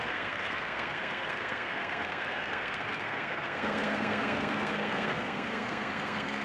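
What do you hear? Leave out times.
O gauge model freight cars rolling on three-rail track, a steady rushing rumble of wheels.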